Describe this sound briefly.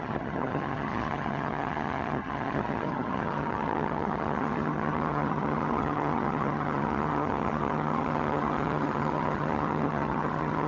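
Steady road noise of cars driving at cruising speed: tyres on asphalt and engines running, with no revving or sudden events.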